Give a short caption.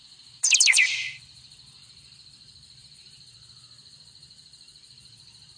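A steady, high-pitched drone of insects.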